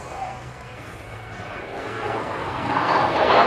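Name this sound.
jet aircraft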